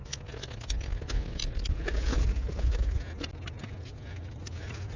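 Clicks, knocks and rattles of a compact fabric-topped folding camp table as its legs are spread and it is set up. Wind rumbles on the microphone between about one and three seconds in.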